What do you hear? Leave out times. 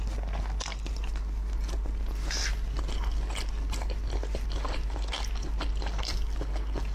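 A person chewing and biting a spicy stir-fried dish and rice, with many irregular crisp clicks of mouth and food noises.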